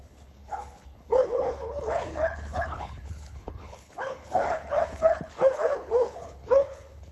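A dog barking over and over in quick runs of short barks, starting about half a second in and stopping just before the end.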